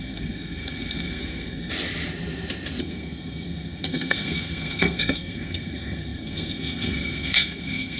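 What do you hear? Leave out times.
3D-printed plastic housing parts and a circuit board being handled and fitted together: faint scraping and rubbing with scattered small clicks.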